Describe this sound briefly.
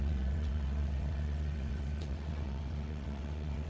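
A steady low machine hum.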